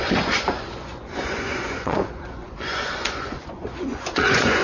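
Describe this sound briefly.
A microfiber towel wiping a wet, freshly sanded plastic headlight dry, rubbing with a few short squeaks.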